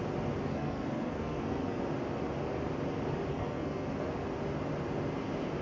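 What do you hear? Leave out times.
Steady industrial machinery noise: a constant hum made of several steady tones over a hiss, with a few faint short sounds now and then.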